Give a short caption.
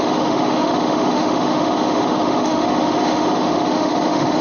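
A power tool running steadily with a pitched buzz while the wooden door shims are cut off flush with the wall, with scattered sharp clicks and knocks throughout.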